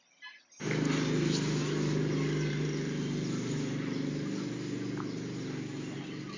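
An engine running steadily, starting abruptly about half a second in and slowly getting quieter.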